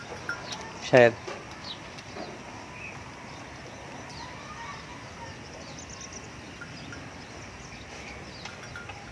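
Water buffalo being milked by hand: faint, irregular squirts of milk into a metal pail. A single spoken word comes about half a second in.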